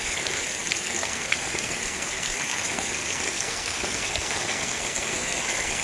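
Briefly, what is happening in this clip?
Hailstorm: a dense, steady patter of hail and rain hitting the lawn, a patio table and tarp-covered items.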